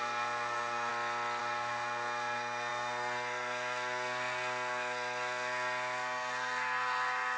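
Homemade pulse motor running on a five-winding toroidal coil, its magnet rotor spinning at speed: a steady, loud whine with many overtones whose pitch sinks slightly. It is drawing about 7 watts with several windings in series, with a charger as its load.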